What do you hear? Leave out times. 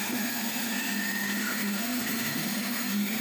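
3D printer's stepper motors driving a wire-laying head, whining in pitches that rise and fall as the head moves.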